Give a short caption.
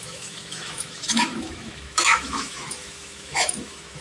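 A spoon stirring chicken sukka, with coriander, in a metal kadai.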